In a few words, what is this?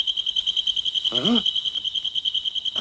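cricket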